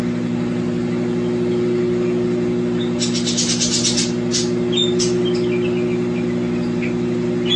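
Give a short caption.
Microwave oven running with a water-filled balloon heating inside: a steady electrical hum throughout.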